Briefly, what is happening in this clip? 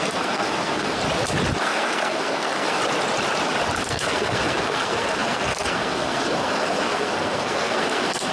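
River water flowing: a steady rushing stream.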